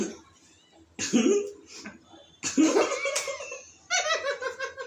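People laughing in several short bursts, the last one near the end a quick run of 'ha-ha' pulses.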